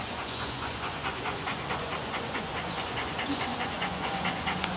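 Large white curly-coated dog panting quickly and rhythmically, about four to five breaths a second.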